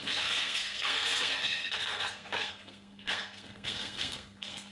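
Plastic bag crinkling and rustling as it is opened and emptied, with Playmobil plastic toy parts clattering out onto the table. The rustling is dense for the first two seconds or so, then gives way to several separate plastic clacks.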